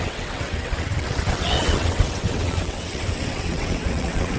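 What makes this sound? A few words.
ocean waves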